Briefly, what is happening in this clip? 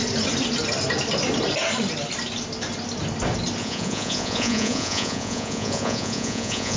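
Steady kitchen hiss with a low hum, broken by a few sharp clinks of a metal spoon against a stainless steel pot.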